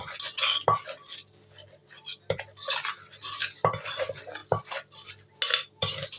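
Wooden pestle pounding and a metal spoon scraping and turning papaya salad in a clay mortar: irregular dull knocks mixed with short scrapes and wet rustles.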